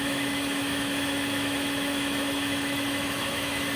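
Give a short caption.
Bucket-top wet/dry vac powerhead used as a blower to push smoke down a plumbing vent stack for a smoke test.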